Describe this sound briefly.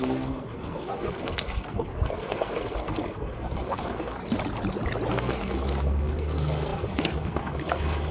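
Kayak paddling: the paddle blades dip and splash, and water trickles and drips off them in a steady run of small splashes, over a low rumble.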